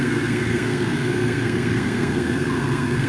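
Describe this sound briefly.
Electric hair clippers running with a steady buzz while trimming the hair around the ear.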